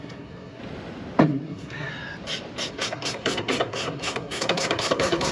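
A single sharp metal knock, then a quick, even run of clicks, about five a second, from a ratchet wrench being worked on a bolt of a combine's pulley and belt drive.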